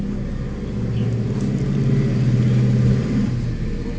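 Steady low hum of a running motor, swelling a little about halfway through.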